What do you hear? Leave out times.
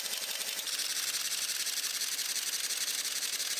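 Impact wrench hammering on a fabricated tool fitted over a seized road-wheel hub cap, trying to spin the cap off after it was heated and quenched.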